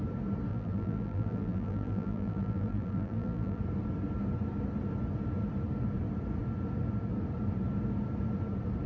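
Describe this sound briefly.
Electric multiple-unit commuter train rolling along the platform: a steady loud rumble with a thin, constant high whine.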